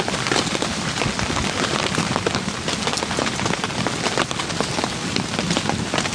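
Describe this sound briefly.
Rain pattering steadily on the tarp sheeting of a shelter, a dense, even patter of many small drop ticks.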